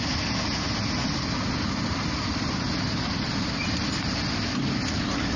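Low, steady rumble of wind on the microphone, with a light click about three and a half seconds in.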